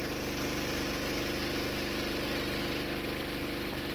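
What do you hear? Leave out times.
Steady hum of an engine running at an even idle, unchanging throughout.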